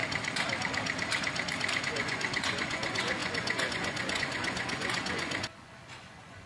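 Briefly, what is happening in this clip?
An old engine running with a fast, even knocking beat.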